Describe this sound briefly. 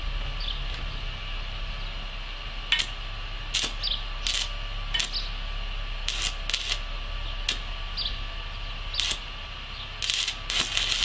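Stick (MMA) welding with a Pocweld MMA 200 mini inverter. The electrode is tapped against the steel in a series of sharp clicks while striking the arc.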